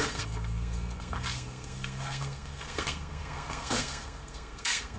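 Glass side panel of a PC case being lifted off and put down, with two sharp knocks about a second apart near the end. A low steady hum runs under the first half.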